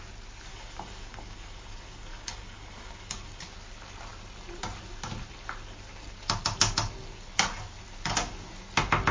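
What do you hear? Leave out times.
Black slotted spatula stirring and scraping through potato-leaf sauce in a nonstick frying pan over a steady sizzle.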